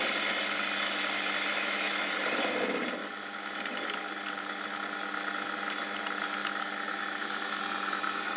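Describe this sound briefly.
Metal lathe running under a facing cut on a home-cast aluminium bar: a steady motor and gear whine, with the hiss of the tool cutting swelling and easing several times. It is cutting cleanly.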